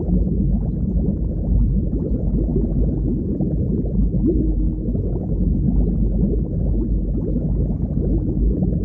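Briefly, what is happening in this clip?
Underwater ambience: a steady, deep, muffled wash of water noise with no high sounds in it.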